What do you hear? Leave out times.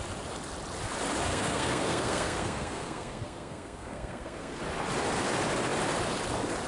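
Small sea waves breaking on a pebble beach and washing back.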